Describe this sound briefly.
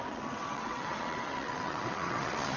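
Steady, loud rumbling noise with a faint, steady high tone on top, unchanging throughout.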